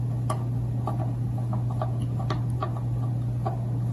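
Small screwdriver turning screws into a metal retaining plate, threading them into brass inserts: faint, irregular light clicks and ticks of the blade in the screw heads. A steady low hum runs underneath.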